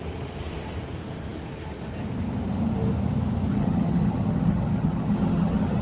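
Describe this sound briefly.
A large vehicle's engine pulling away, its pitch climbing in steps through the gears.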